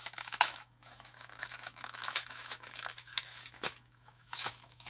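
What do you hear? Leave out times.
Cardboard backing card of a toy blister pack being torn and peeled away from its plastic blister. It comes as irregular stretches of ripping and crinkling, broken by sharp clicks.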